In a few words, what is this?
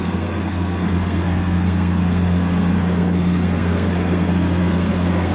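ship engine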